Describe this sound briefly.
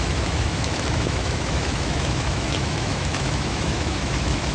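Steady rain falling on the leaves of a forest, an even hiss dotted with faint drop ticks.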